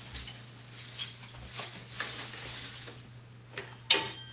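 Cookie cutters clinking and clattering as they are picked through on a kitchen counter: a run of light clicks, then one sharper ringing clink about four seconds in.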